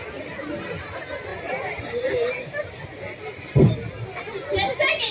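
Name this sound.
speech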